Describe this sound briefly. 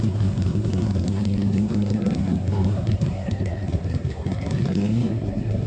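Small Honda motorcycle engine running close by, idling steadily with small changes in revs.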